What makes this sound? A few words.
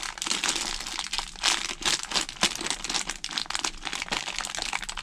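plastic bag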